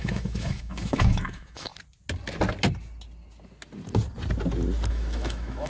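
Car door being opened and someone climbing out: a sharp knock about a second in, a click near three seconds and a thump after four, over low rumbling handling noise on the phone's microphone.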